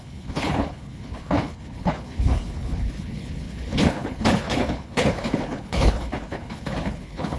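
A series of about a dozen clunks and knocks from a C-17's rear cargo door and ramp being worked, coming in two clusters over the steady drone of the aircraft. Heard inside the cargo bay.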